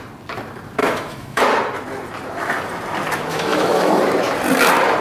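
Skateboard in an empty backyard pool: three sharp clacks of the board in the first second and a half, the last the loudest, then the wheels rolling on the pool's plaster in a rumble that swells as the skater carves through the bowl, loudest near the end.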